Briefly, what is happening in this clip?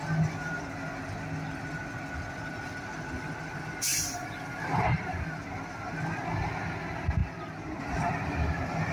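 Ural 6x6 military truck driving slowly away at low revs, its engine a steady low rumble.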